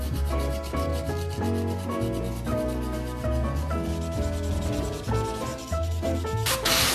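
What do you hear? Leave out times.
Sandpaper rubbing over a cured resin 3D print in quick, short strokes, smoothing a rough surface left by printing with too few supports.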